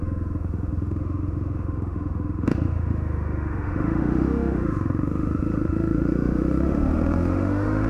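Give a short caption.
Dirt bike engine under way.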